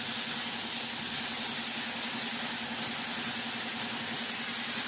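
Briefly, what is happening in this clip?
Metal lathe turning a screw conveyor shaft: a steady motor hum and the even noise of the cut.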